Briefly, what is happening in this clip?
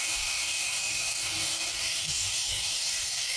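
Handheld rotary tool with a felt polishing bit running at a steady speed with a constant whine and hiss, as a die-cast car axle is held against the wheel to polish it with compound.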